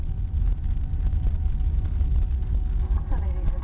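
Airbus A320 cabin noise during the landing rollout, spoilers deployed: a steady low rumble from the runway and engines, with a few faint steady tones above it. About three seconds in, a PA announcement voice starts over it.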